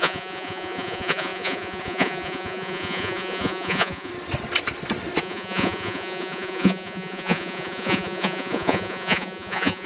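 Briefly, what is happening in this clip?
Automatic chain-making machine running: a steady mechanical hum with a few held tones, broken by frequent irregular metallic clanks and clicks as steel chain is worked through it.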